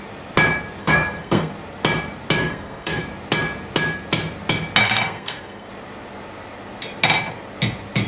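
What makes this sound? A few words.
hammer on anvil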